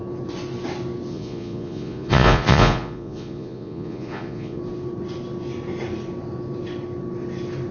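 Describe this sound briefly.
The paper wrapper of a cardboard can of refrigerated croissant dough being peeled off in a run of rough tearing rustles.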